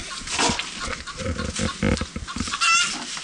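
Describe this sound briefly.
Chickens clucking.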